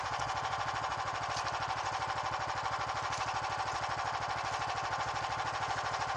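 An engine idling steadily, a rapid even pulse that does not change.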